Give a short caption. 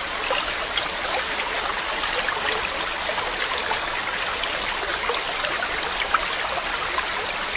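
Stream water flowing steadily, an even rush of running water flecked with small splashes and trickles.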